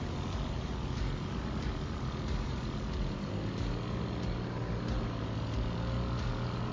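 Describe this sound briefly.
Two-stroke moped engine running steadily, its pitch wavering a little.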